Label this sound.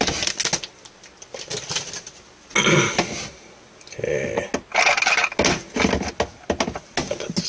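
card pack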